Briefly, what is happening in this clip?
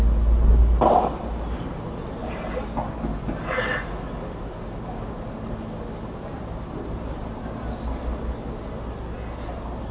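Padel ball being hit with solid rackets during a rally, heard as sharp knocks at irregular gaps over a steady low hum.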